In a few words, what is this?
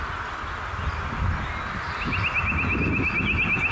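bird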